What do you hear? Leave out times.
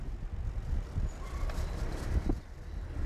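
Street traffic noise with a steady low rumble, heard from a bicycle riding among motor vehicles.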